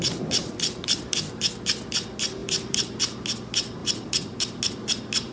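Craft knife blade scraping a black soft pastel stick in quick, even strokes, about five a second, shaving it into pigment powder.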